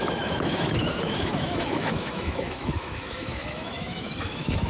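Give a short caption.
Battery-powered ride-on toy Jeep driving over concrete: its electric motors whine and the plastic wheels rumble.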